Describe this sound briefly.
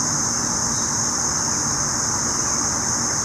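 Steady high-pitched chorus of insects.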